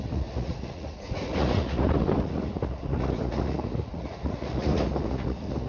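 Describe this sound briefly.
Train running along the track, heard from on board: a steady rumble with the wheels clacking irregularly over the rails.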